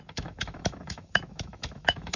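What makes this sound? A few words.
mortar and pestle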